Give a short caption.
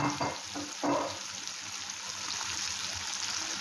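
Sambal chili paste with hard-boiled eggs sizzling in a metal wok, with a metal spatula scraping and knocking against the wok as it is stirred.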